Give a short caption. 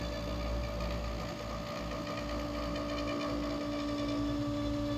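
CNC router spindle running at about 18,000 rpm with a spiral bit milling a pocket in end-grain larch: a steady whine over the rush of the cut.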